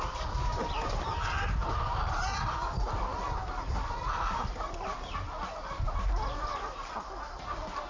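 A flock of caged white laying hens clucking and squawking, many calls overlapping continuously, over a low rumble.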